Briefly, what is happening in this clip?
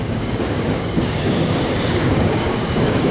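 Container freight train running past, its wagons clattering steadily over the rails with high-pitched wheel squeals coming and going.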